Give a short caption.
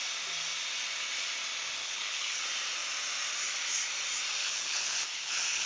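WORX Hydroshot 40-volt cordless pressure washer spraying a jet of water onto grimy metal and hydraulic hoses.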